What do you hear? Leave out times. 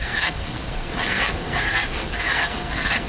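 Felt-tip permanent marker writing zeros on paper: a series of short, faint scratchy strokes, often in pairs.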